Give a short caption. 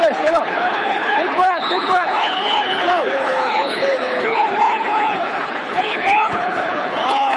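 Spectators and coaches at a wrestling mat shouting and calling out to the wrestlers, many voices overlapping over the hubbub of a crowded arena.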